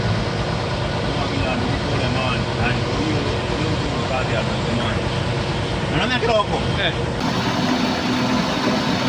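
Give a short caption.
Steady vehicle engine running, heard from inside the cab while driving through floodwater, with faint indistinct voices.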